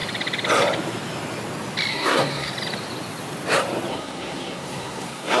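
A woman breathing out hard four times, about every second and a half, straining through pull-ups on a bar. A faint, rapid buzzing trill, like an insect, sounds twice in the background.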